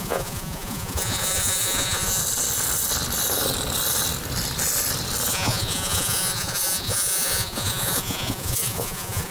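WD-40 aerosol spray can squirting through its straw onto a car door's lower hinge to lubricate it: several short hissing squirts of varying length, starting about half a second in.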